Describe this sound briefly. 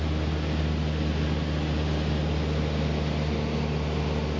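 Cessna 172P's four-cylinder Lycoming engine and propeller droning steadily in flight.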